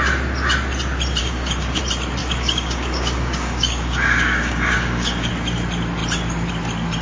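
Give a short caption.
A deer grazing, its cropping of grass heard as faint crisp clicks and tearing sounds. A bird calls in short quick runs of notes several times, over a steady low hum.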